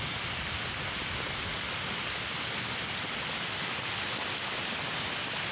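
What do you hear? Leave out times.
Heavy rain pouring steadily.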